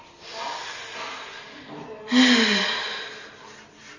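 A woman's short, breathy sigh of effort, falling in pitch, a little past halfway, as she strains at a glass balcony door that won't open.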